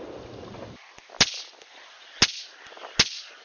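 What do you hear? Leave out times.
Bear Creek Arsenal AR-15 in 6.5 Grendel fired from a bench rest.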